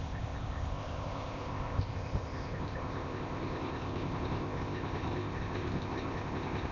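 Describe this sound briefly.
Renault Lander 460 hook lift truck's six-cylinder diesel engine idling steadily, heard from inside the cab.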